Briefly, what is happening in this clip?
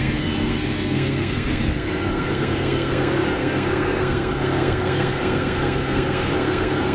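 Outboard motor on a small boat running steadily at speed, a constant engine drone over a rushing hiss.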